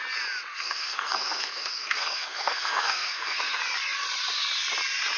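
A small RC plane's electric motor and propeller whining faintly as it flies low past, its pitch sliding up and down, over a steady hiss. Insects chirp in a regular pulse of about two a second.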